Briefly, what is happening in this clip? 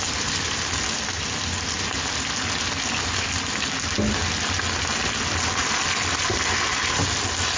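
Chicken feet sizzling in a hot non-stick wok while a wooden spatula stirs and scrapes them.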